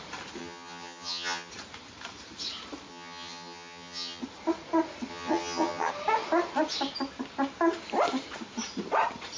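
Young puppies whining and yipping. A few thin squeals come first, then from about halfway a quick run of short, high-pitched calls, with the loudest call just before the end.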